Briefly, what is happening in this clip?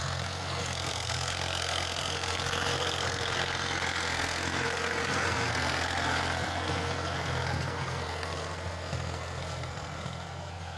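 Ghazi tractor's diesel engine running steadily under load while pulling a rotary tiller through the soil.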